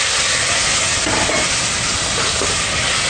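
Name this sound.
frying onions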